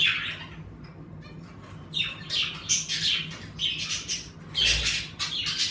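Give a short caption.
A flock of budgerigars chirping, chattering and squawking in quick bursts, with a few short lulls.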